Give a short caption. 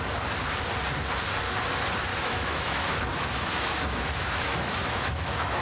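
Loose quarried rock tumbling and sliding: a steady, gritty rumbling noise with a strong low rumble underneath.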